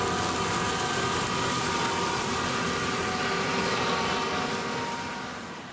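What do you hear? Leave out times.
Engines of weed-cutting boats running steadily at working load, with water churning and splashing around the hulls.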